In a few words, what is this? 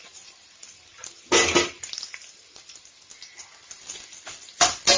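frying onions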